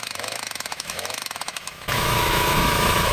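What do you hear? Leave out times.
Petrol-powered star picket driver.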